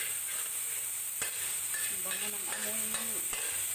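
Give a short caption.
Tomato, garlic and black beans sizzling in hot oil in an aluminium wok, with a steady hiss, while a metal spatula scrapes and clacks against the pan many times as it stirs them.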